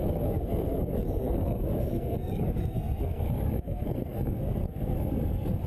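Wind buffeting the camera microphone of a paraglider in flight: a loud, unsteady rush of deep noise.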